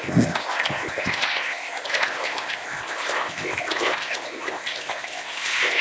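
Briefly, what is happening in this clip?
River water running and trickling along the bank.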